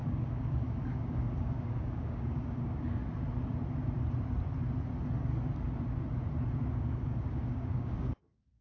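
Steady low rumble of a motor vehicle's engine running, with a faint steady hum. It cuts off suddenly about eight seconds in, leaving only a few faint taps.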